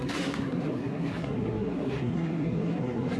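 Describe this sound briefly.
Steady low hum of a grocery store's refrigerated display cases and ventilation, with a few brief rustles and clicks of goods being handled.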